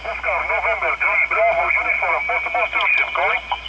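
A distant amateur station's voice received on single sideband through an Elecraft KX3 transceiver on the 10-metre band: thin, narrow-band radio speech with a steady high tone behind it.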